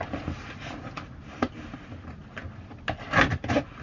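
Cardboard shipping box being handled and opened: scraping and rubbing on the cardboard, then a louder ripping noise a little after three seconds in as a strip is pulled off the box's flap.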